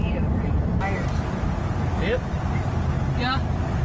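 Steady low road and engine rumble inside a moving car's cabin at highway speed, with a few short voice sounds over it.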